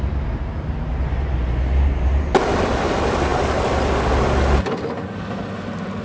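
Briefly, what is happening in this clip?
Rushing floodwater with a deep rumble, water pouring through a drain and out of concrete culvert pipes, changing abruptly at the shot cuts.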